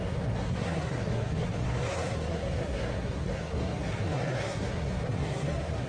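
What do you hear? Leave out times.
Loaded autorack freight cars rolling past: a steady low rumble of wheels on rail, with a few brief louder surges and wind noise on the microphone.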